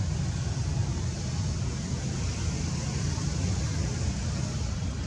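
Steady low rumble with a fainter hiss above it: outdoor background noise, with no distinct event.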